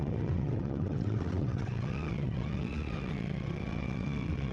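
An engine running, with a steadier pitched hum setting in about one and a half seconds in over a rough, noisy rumble.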